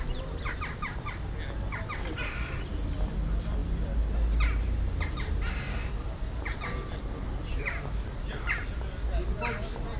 Jackdaws at the fish stall, Buitenhof.
Recorded as part of The Hague Sound City for State-X/Newforms 2010.